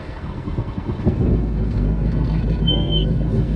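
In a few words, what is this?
jet ski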